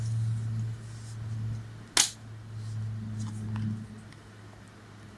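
Plastic casing of an Apple 85 W MagSafe power adapter being pressed shut by hand, with one sharp snap a little over one and a half seconds in and a few fainter clicks later, over a low steady hum.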